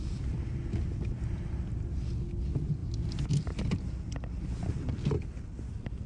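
Landing net, hooks and lure being handled while a bass is unhooked: scattered clicks and taps, the loudest about three and five seconds in, over a steady low rumble of wind on the microphone.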